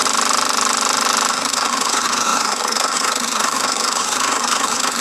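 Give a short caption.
Film projector running: a steady, unbroken mechanical clatter and whir with no pauses.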